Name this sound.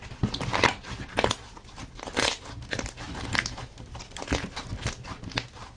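slime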